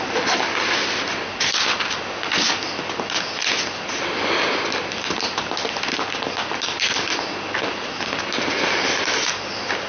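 Hands handling a newsprint newspaper, rustling and crinkling the paper with irregular sharp crackles.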